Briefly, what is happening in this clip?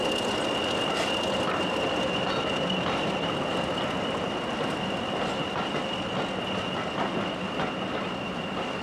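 Train of coaches hauled by Class 20 diesel locomotives rolling slowly past, with a steady high-pitched whine over the noise of the train and a scatter of wheel clicks over rail joints and pointwork.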